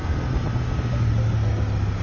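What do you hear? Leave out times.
2023 Honda Transalp's 755 cc parallel-twin engine running on the road, its note rising and falling a little as the throttle changes, over steady wind and road noise.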